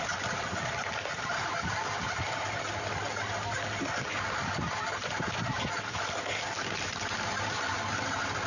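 Plastic squeegee rubbing and scraping across a holographic laminate film, smoothing it onto a printed sticker sheet, with the film rustling and a run of irregular short scrapes and clicks.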